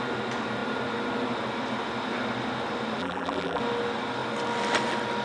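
Steady mechanical hum of workshop machinery, with several constant tones running through it and a light click about five seconds in.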